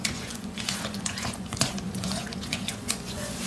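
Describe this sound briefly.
A fork beating eggs into creamed butter and sugar in a dish: soft squishing with quick, irregular clicks of the fork against the dish, over a faint low hum.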